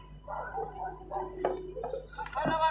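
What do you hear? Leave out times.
People talking close to the microphone, with a few brief clicks in between.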